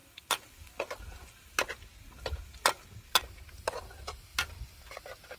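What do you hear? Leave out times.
Metal spoon clinking and scraping inside a glass jar as seasoning is scooped out.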